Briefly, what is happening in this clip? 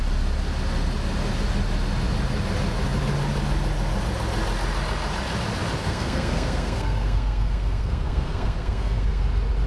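Fiat ALn 663 diesel railcar's engines running as the railcar pulls away on a slow shunting move.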